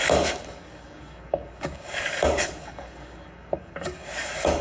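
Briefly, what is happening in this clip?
Hand-operated plunger oil extractor pump being stroked to draw engine oil up through the dipstick tube of a Sea-Doo RXT 215 into its plastic reservoir.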